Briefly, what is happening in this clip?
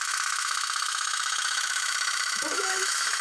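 Tin toy boat's small motor running steadily on bathwater, a fast, even buzzing rattle.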